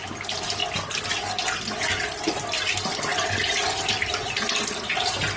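Tap water running over a bunch of bananas and splashing into a stainless steel sink as they are rinsed, a steady rush with irregular splashes.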